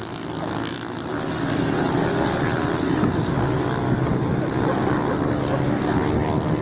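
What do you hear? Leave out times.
Several off-road motorcycle engines racing together, a blended engine drone whose pitch rises and falls as the riders rev and ease off.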